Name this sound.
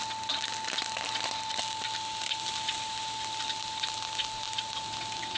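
grill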